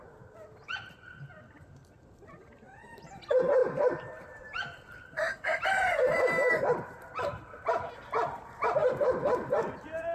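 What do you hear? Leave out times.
Farmyard animal calls: a dog barking over and over while roosters crow, in repeated short calls all the way through.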